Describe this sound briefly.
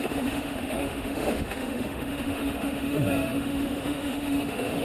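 Mountain bike rolling fast down a loose, dusty dirt and rock trail: tyres on dirt and the bike rattling.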